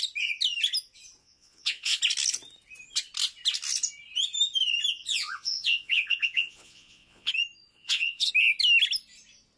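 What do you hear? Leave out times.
Oriental magpie-robin singing in rapid, varied bursts of short chirps and whistled notes, with a few longer harsh, noisy calls among them.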